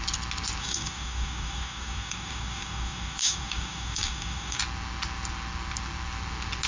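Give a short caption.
Steel lock pick clicking against the pin stacks of a Master Lock No. 15 pin-tumbler padlock held under heavy tension while it is single-pin picked.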